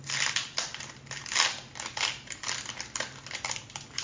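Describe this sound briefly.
Plastic wrapper of a Pokémon card pack crinkling and crackling as it is worked and torn open by hand, a hard-to-open pack.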